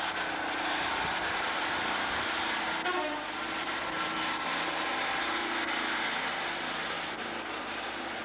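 British Rail Sprinter diesel multiple unit running past at close range: a steady engine drone mixed with rolling noise, easing off a little near the end as it draws away.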